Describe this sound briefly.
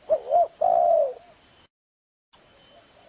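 Spotted dove (tekukur) cooing: a short phrase of two or three coo notes, repeated over and over.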